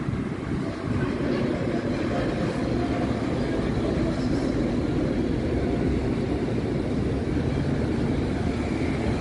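Hino Profia heavy truck's diesel engine running steadily as the truck pulls out and drives past at close range. The sound is a dense low engine and tyre noise.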